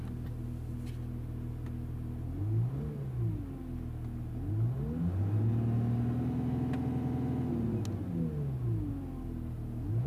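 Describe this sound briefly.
A few clicks and knocks.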